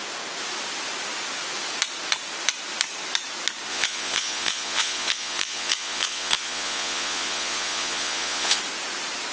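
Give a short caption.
Metal tent stakes being hammered into the ground.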